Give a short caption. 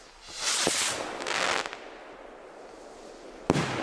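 Pair of firework skyrockets.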